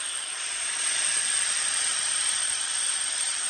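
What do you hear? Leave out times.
A workshop tool running steadily, giving an even hiss with a thin, constant high whine over it.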